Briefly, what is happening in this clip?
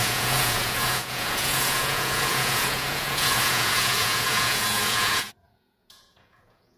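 Angle grinder with a cutting disc slicing through a granite strip.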